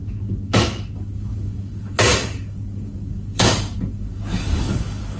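Three sharp clicks of room light switches being pressed, spaced about a second and a half apart as the lights are switched off, the middle click the loudest.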